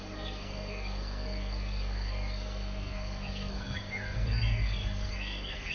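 Small birds chirping and singing in short quick notes, with a run of rising calls near the end, over a faint steady high insect-like tone and a steady low hum.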